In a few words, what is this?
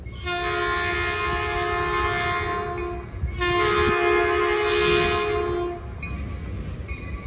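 train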